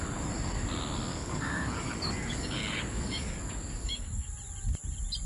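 Small birds chirping in short, high calls over a steady high-pitched insect drone and a low outdoor rumble. The rumble drops away about four and a half seconds in, leaving the chirps clearer.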